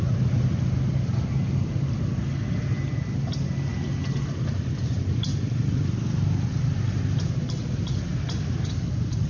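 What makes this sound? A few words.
rumble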